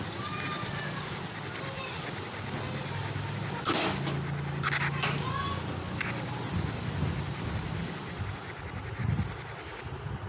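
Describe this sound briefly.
Metal spatula stirring and scraping a thick coconut-and-milk sweet mixture in a metal kadhai.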